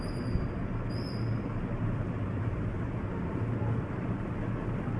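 Steady background rumble and hiss with a low hum, and two brief faint high-pitched tones in the first second and a half.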